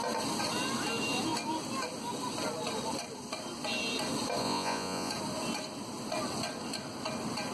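Spiced pav bhaji masala frying on a large flat griddle while a metal spatula stirs and scrapes it across the plate. A steady sizzle runs under frequent sharp clicks and taps of the spatula on the griddle.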